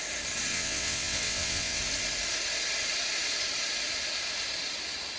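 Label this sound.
bengal flare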